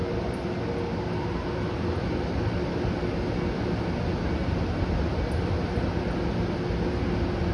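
EH200 electric freight locomotive pulling slowly into a platform, giving a steady hum with a few held low tones from its running equipment.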